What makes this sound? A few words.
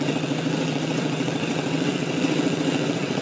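motorcycle engine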